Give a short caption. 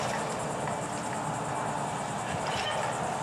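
Grapple truck's engine running steadily to power the hydraulic grapple boom, with a few sharp metal knocks from the boom and grapple.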